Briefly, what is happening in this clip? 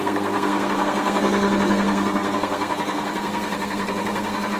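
Electric motor of a rack-and-cloth fruit press running with a steady, loud hum.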